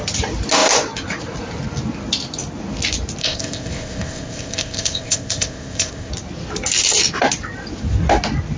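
Small cat toys rattling, jingling and clicking on a wooden floor as a cat bats and paws at them. Short scattered clicks and jangles, with louder bursts about a second in and again about seven seconds in.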